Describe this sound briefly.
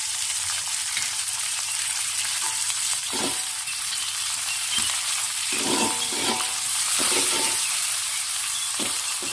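Shallots and garlic frying in oil in a wok, a steady sizzle, with a metal spatula scraping and tapping the pan as it stirs.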